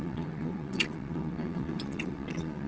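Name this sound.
paper napkin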